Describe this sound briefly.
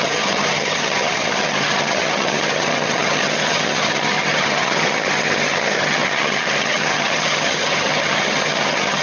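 Eurocopter EC145 (Airbus H145) helicopter running on the ground with its rotors turning: an even turbine and rotor noise with a steady high-pitched whine over it, holding at one level throughout.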